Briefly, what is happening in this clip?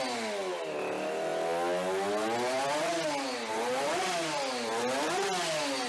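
Custom 3D-printed 100cc fuel-injected two-stroke race engine running and being revved up and down over and over.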